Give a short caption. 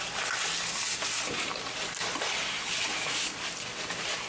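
A person chewing a mouthful of Wingstop voodoo fries (fries with cheese sauce), with many short mouth clicks.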